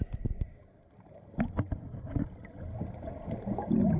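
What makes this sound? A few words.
scuba bubbles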